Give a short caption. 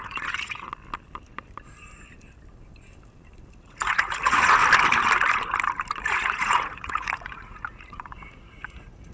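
A scuba diver's exhaled breath bubbling out of the regulator close to the mask-mounted camera.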